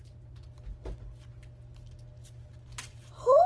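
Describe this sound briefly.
Trading cards being slid and flicked through in the hands: soft, scattered little clicks of card against card over a steady low hum.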